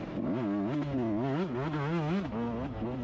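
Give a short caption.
Yamaha YZ125 single-cylinder two-stroke motocross engine revving hard under racing load, its pitch climbing and dropping again and again as the throttle is worked over the rough track.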